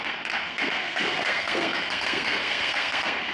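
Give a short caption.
Firecrackers going off in a rapid, irregular crackle of bangs, with a few louder single bangs among them.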